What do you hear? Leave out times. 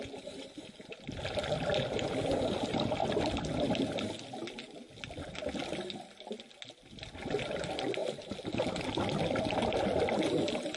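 Scuba diver breathing through a regulator underwater.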